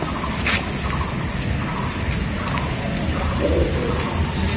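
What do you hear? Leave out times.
Steady high-pitched insect drone.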